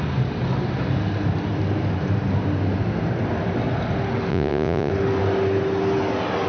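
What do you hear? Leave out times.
Unmuffled demolition derby car engines running loudly in a steady rumble.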